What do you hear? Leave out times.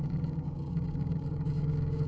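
Motorcycle engine running under way, heard from a camera mounted on the bike.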